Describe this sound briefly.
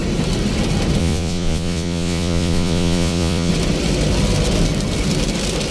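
Heavy typhoon rain pattering on a car's roof and windshield, over the steady low rumble of the car driving on a flooded road, heard from inside the cabin.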